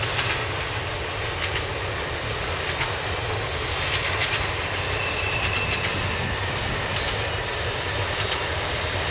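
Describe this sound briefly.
Freight train cars rolling past at speed: a steady rumble with a rapid clickety-clack of wheels over the rail joints and a couple of brief high wheel squeals.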